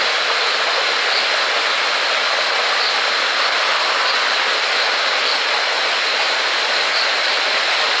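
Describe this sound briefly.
Steady rushing of flowing stream water.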